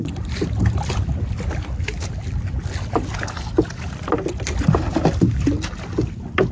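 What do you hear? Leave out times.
Irregular sharp knocks and taps on the wooden hull of a paddled outrigger canoe as a fishing net is paid out over the side, over a low wash of water and wind.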